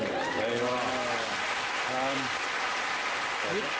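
Studio audience applauding steadily, with a few voices exclaiming over the clapping in the first couple of seconds.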